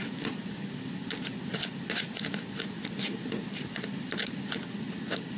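Small Phillips screwdriver backing a tiny screw out of an iPad 4 home button bracket: faint, irregular light clicks and ticks as the driver tip works in the screw.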